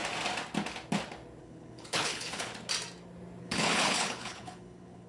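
Ice cubes clattering into a glass in several irregular bursts, with a couple of sharp clicks about half a second in and a longer rattle past the middle.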